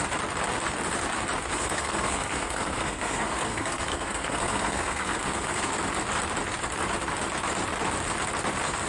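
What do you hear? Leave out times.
Steady rain: an even hiss with dense, irregular ticks of single drops.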